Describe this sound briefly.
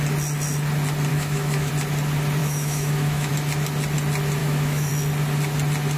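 CNC gold bangle cutting machine running.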